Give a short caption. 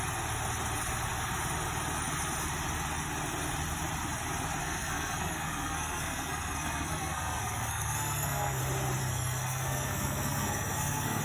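Diesel engine of a 1985 Jones tub grinder running steadily under load as the machine grinds hay bales.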